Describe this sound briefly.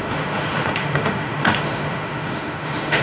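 Scattered short crinkles and clicks of a foil snack bag being handled.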